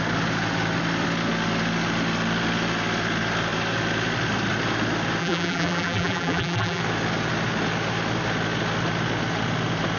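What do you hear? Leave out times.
Compact Kubota tractor's diesel engine running steadily while it drives a rear rotary tiller through a muddy rice paddy.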